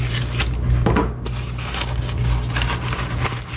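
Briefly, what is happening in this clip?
A cardboard shipping box being cut open with a folding utility knife and its flaps pulled apart: scattered sharp clicks and scrapes.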